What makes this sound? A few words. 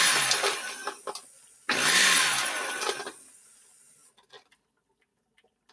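blender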